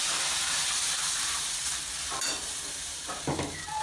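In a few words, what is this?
sizzling pan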